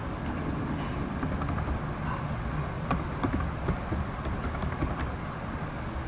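Typing on a computer keyboard: irregular light key clicks over a faint steady hiss.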